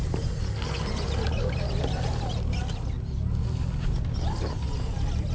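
Wind rumbling on the microphone, with faint distant voices and a few light clicks.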